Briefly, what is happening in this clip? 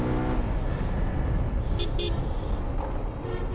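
Motorcycle riding at speed with a heavy wind rumble on the microphone, while vehicle horns sound several times in traffic.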